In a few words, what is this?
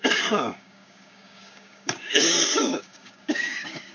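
cough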